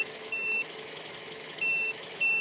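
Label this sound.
jump starter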